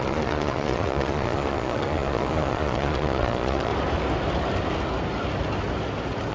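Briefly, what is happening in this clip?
LGB G-scale model trains running on the layout's track: a steady rolling rumble and rattle of wheels on rails, with a few faint clicks.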